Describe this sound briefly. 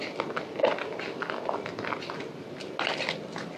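Soaked white bar soap's thick lather and a soaked sponge squeezed by hand in a basin of soapy water.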